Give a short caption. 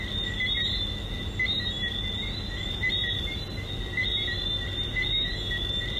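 A chorus of many small frogs calling, their high chirps overlapping into a steady, pulsing din at two high pitches.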